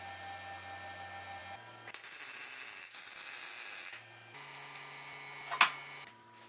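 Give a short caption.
Metalworking sounds.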